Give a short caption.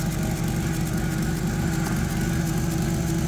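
Hyster forklift engine running at a steady idle, just after being jump-started from a dead battery, and still running as the jump clamps come off.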